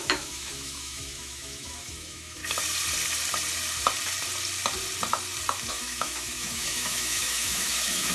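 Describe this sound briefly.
Chopped onion and garlic sizzling in olive oil in an aluminium saucepan, stirred with a wooden spoon that now and then knocks and scrapes against the pan.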